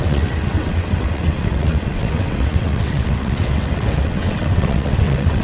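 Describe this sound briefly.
Freight cars of a manifest train rolling past at close range: a steady rumble of steel wheels on rail, with scattered clicks as the wheels pass over the rail joints.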